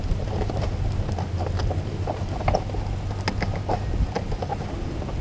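Scattered small plastic clicks and taps of hands gripping and twisting at a stubborn oil filler cap on a V8 engine cover, over a steady low rumble.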